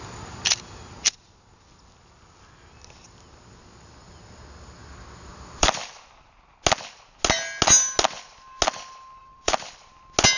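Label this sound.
pistol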